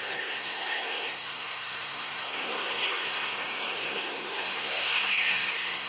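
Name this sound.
woodworking tool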